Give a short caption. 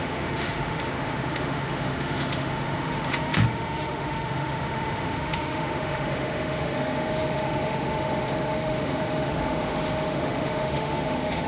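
Cooling fans in an opened MX LP801 power amplifier running with a steady hum and a steady whine, while multimeter test leads are handled, giving scattered clicks and knocks.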